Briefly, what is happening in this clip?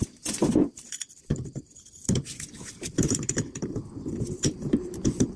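Irregular metallic clicks and clanks of large slip-joint pliers gripping and turning a new inner tie rod as it is screwed into the steering rack.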